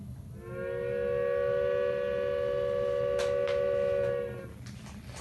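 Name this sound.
train whistle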